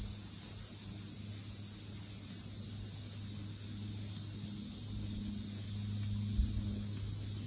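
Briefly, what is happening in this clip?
Steady high-pitched drone of insects, with a low hum underneath that swells and fades and a few faint knocks.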